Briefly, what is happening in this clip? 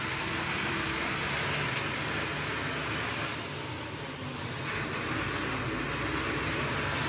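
Engine and road noise of a moving bus heard from inside its cab: a steady low engine drone under an even rumble.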